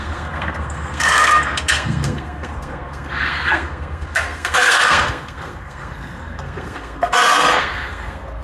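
Four short rasping scrapes a second or two apart, like a shovel or fork working through packed manure and bedding, over a low hum that stops a little after halfway.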